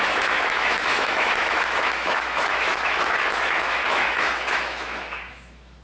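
Audience applauding at the end of a talk, a dense clapping that fades away near the end.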